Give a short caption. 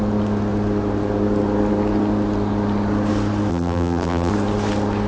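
A steady, even-pitched mechanical drone, like an engine running at constant speed, holding the same pitch and level throughout.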